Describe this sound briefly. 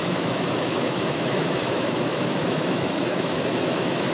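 Hot air balloon's propane burner firing continuously, a steady even blast heating the air in the upright envelope for take-off.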